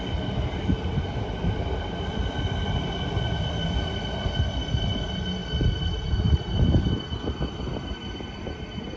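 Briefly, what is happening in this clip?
Siemens Nexas electric suburban train braking into a station platform and stopping, its traction motor whine falling in pitch over a rumble of wheels, with a squeal from the wheels or brakes. At a stand, a steady high hum from its onboard equipment carries on.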